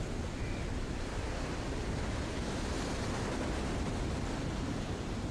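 Steady wash of sea waves breaking on a rocky shore, with wind rumbling on the microphone.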